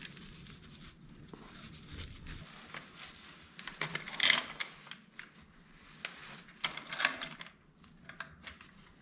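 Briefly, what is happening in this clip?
Scattered light metallic clinks and knocks of brass plumbing fittings being handled and threaded together.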